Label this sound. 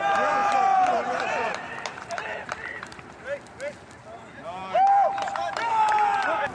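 shouting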